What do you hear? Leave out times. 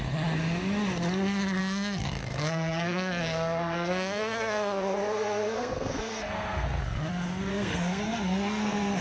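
Rally1 rally cars' turbocharged four-cylinder engines driven flat out past the listener one after another, revving hard with fast rises and falls in pitch through gear changes and lifts.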